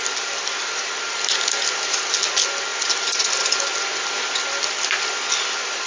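Light clicks and ticks of a coiled plastic charging cable and its connectors being handled and uncoiled, scattered irregularly and loudest about one and a half and three seconds in, over a faint steady hum.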